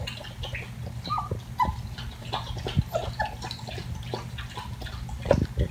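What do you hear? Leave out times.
A young puppy making short, soft whimpers and squeaks, with small clicks and scuffs as it moves about.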